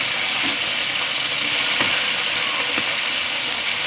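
Pork liver slices sizzling steadily in a hot aluminium wok, with a couple of light clicks of tongs against the pan about two and three seconds in.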